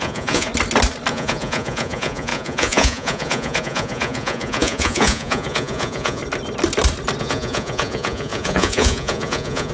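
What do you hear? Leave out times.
1912 Fuller and Johnson farm pump engine, an air-cooled hit-and-miss stationary engine, running at a slow, fairly even beat.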